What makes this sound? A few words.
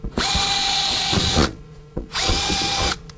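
cordless drill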